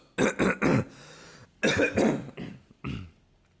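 A man coughing and clearing his throat in repeated bouts: three quick coughs in the first second, a longer bout about two seconds in, and one more near the end.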